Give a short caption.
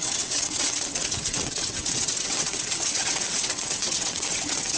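Steady noise of a fishing boat under way at sea: engine hum beneath a rush of wind and water, with constant small knocks and clatter.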